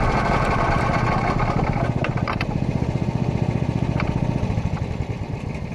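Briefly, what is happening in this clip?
Rental go-kart engine idling close by.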